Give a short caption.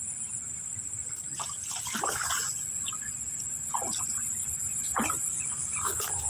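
Climbing perch splashing at the water surface as it is reeled in on the line, over a steady high drone of insects.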